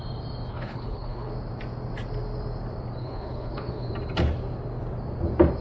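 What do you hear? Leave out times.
Light clicks and knocks of a wooden tail-surface frame and its small hinge being handled and fitted by hand.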